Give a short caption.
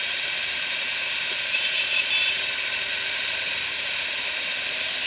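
Motorcycles riding in a group, heard from the rider's own bike: a steady rushing hiss of wind and road noise, with engines faintly rising and falling in pitch underneath. A handful of brief louder bursts stand out above the hiss.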